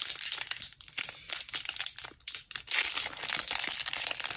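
Foil wrapper of a Pokémon card booster pack being torn open and crinkled by hand: a quick run of sharp crackles that grows louder and denser about three seconds in.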